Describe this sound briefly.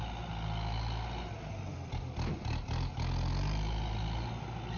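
Diesel engine of a small bulldozer working under load as it pushes dirt, its pitch rising and falling again and again as it revs up and eases off, with short clanks here and there.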